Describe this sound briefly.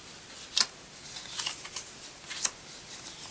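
Paper trivia cards being flicked off a stack one at a time.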